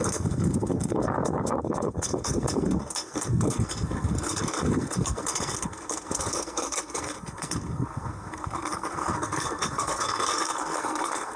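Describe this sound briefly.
Hoverboard-wheeled RC robot driving over a dirt and gravel track: hub motors running and wheels crunching and crackling over the stones, with the level rising and falling as it moves about.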